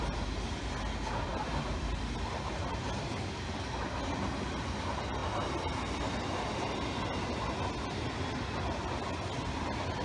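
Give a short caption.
A long freight train of empty flat wagons rolling past with a steady rumble and rattle of wheels on rail.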